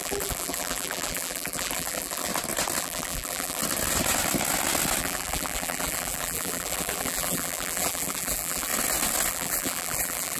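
Ground fountain firework burning, spraying sparks and fire: a steady hissing rush thick with rapid crackles and pops.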